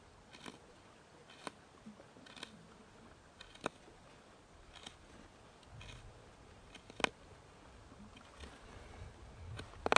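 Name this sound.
woodworking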